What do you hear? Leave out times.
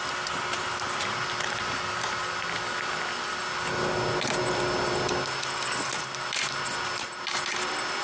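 Small clicks and taps of desoldering work on a TV power-supply circuit board: a soldering iron and a three-legged component being worked loose and handled against the board.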